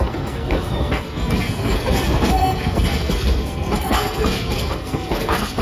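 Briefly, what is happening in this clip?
Hiroden streetcars, a 700-series car and a Green Mover LEX, rolling past close by over a junction of crossing tracks, with a low rumble and repeated wheel clacks as the wheels run over the rail joints and crossings.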